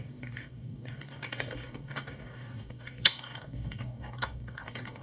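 Seven Warheads sour hard candies being worked around in a full mouth: small irregular clicks of the hard candies against the teeth, with one sharper click about three seconds in. The candies are still too hard to bite through.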